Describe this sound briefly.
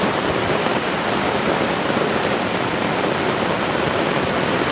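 Heavy rain pouring down steadily onto a flooded road, an even hiss of rain on standing water.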